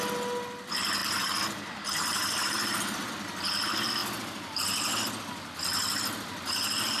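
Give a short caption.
Rough-terrain crane's engine running.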